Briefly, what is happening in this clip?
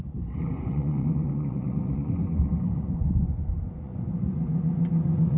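Lifted 2002 Dodge Dakota pickup's engine and exhaust running as it drives along the road, with a steady low drone that rises and falls.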